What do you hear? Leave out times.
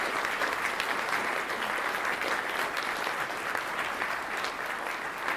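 Audience applauding.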